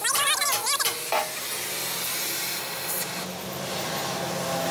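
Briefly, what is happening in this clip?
Heavy hammer blows on a steel trailer axle, coming irregularly in clusters, each strike ringing briefly.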